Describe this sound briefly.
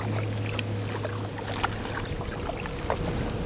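Bixpy K-1 electric outboard motor pushing an inflatable paddleboard, running with a steady low hum over the swish of water along the hull.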